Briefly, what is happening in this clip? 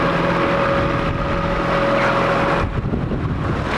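Yamaha 15 hp tiller outboard motor running steadily at speed, with wind on the microphone and water rushing past the hull.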